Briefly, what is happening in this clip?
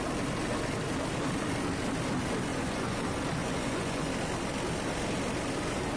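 Shanbao PE 250×400 jaw crusher running loud and steady while crushing stone: a dense, fast, rhythmic clatter of rock breaking between the jaws over the noise of the running machine.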